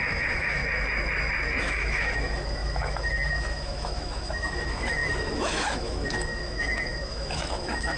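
Night insects trilling: a pulsing chorus that stops about two seconds in, then short scattered chirps at the same pitch over a steady thin high tone. Scattered clicks and a brief rustle come a little before the six-second mark.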